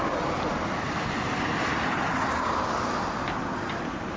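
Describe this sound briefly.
Cars passing close by on the road.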